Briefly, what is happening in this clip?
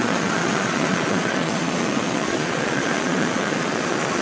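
HO scale Märklin model trains running on three-rail track, a steady rolling hum of metal wheels and small electric motors as two trains pass each other.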